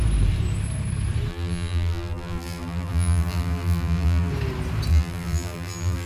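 Laden dump truck's diesel engine running as the truck drives, a steady low rumble.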